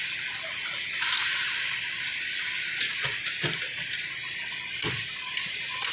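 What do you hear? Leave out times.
Sharp plastic clicks and scrapes of B&R X20 I/O modules being worked loose from their DIN-rail bus base, over a steady hiss.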